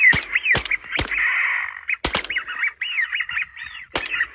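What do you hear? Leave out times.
Shotgun blasts at a flock of ducks.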